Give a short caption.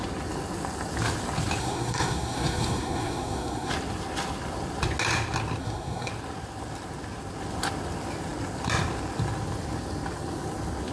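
Three sharp knocks against a granite-coated cooking pot as sweet potato leaves are pushed into it.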